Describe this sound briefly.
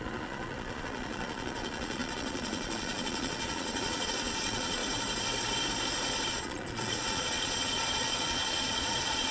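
Drill press running steadily as a twist bit drills a hole through a painted metal lathe switch bracket, with a few brief dips.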